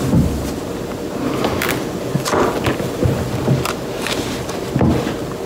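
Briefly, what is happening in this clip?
Plastic sleeve pages of a trading-card album being handled and turned: faint rustling with a few short clicks.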